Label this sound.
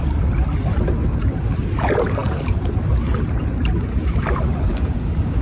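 kayak paddle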